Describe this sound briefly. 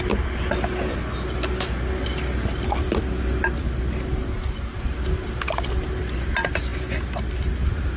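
Scattered sharp clinks of glass jars and dishes being handled, over a steady low wind rumble on the microphone.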